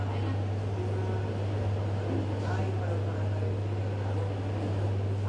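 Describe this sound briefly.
A steady low hum under a background of noise, with faint indistinct voices.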